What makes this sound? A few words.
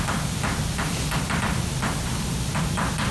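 writing on board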